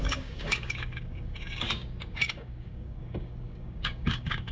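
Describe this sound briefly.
Metal parts of racing coilover shocks being handled on a workbench: light clinks, taps and scrapes as a coil spring is slid onto a shock body.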